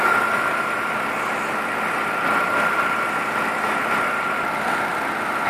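Car engine idling with the AC compressor running, its clutch engaged while refrigerant is charged into a nearly empty system. A steady high-pitched whine sits over the even engine noise.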